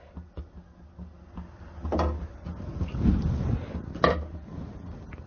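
Kitchen handling sounds as oil heats in an aluminium kadai on a gas stove: small clicks and two short knocks with a brief ring, about two and four seconds in, over a low steady hum.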